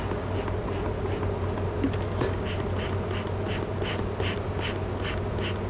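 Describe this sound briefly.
Honey bees buzzing steadily around an opened hive.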